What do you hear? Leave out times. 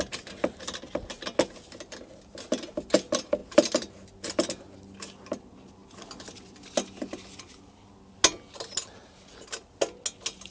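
Hand ratchet clicking in runs of quick clicks, with metallic clinks and knocks, as a fastener is turned at the base of the generator's carburetor.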